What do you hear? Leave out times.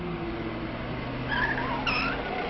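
Car tyres squealing as cars speed and skid along a street, over a steady rush of engine and road noise.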